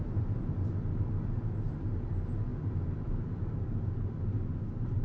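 Steady low rumble of a Mini Cooper Clubman's engine and tyres heard from inside the cabin as the car rolls along at low speed.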